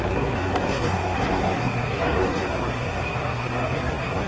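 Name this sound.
boat engine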